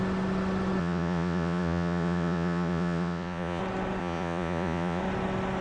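A motor vehicle running steadily: a constant, unchanging hum over an even rush of noise, easing off slightly about halfway through.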